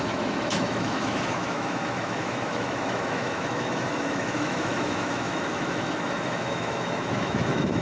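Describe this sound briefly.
Ford F-150 pickup engine idling steadily.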